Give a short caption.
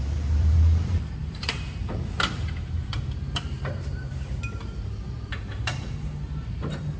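Metal clinks and knocks from a crane's steel stabiliser leg and outrigger beam being worked by hand.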